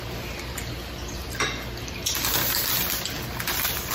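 Light clicks and crackles at a dinner table: a single click, then a quick, dense run of them from about two seconds in to near the end.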